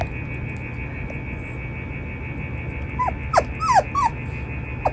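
Shiba Inu puppy whimpering: a quick run of four short, high, falling cries about three seconds in, then one more near the end.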